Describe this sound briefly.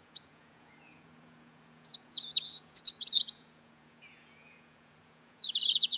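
European robin singing.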